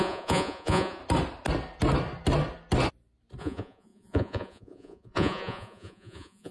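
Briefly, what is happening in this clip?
Claw hammer striking the edge of an 8-inch splash cymbal laid on a wooden workbench, about nine quick blows in a row, bending the edge to make a china-style cymbal. A bright metallic ring comes first, and a few lighter knocks and handling follow the blows.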